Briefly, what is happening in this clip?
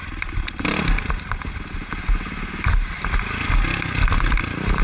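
Dirt bike engine revving up and down as it is ridden over rough sandy ground, with repeated knocks from the bumps. The pitch climbs and falls with the throttle.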